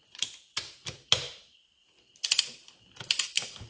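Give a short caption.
Ratchet head of a click-type torque wrench clicking in short, irregular bursts as the bolts on a hydrostatic transmission's aluminum case are run down snug.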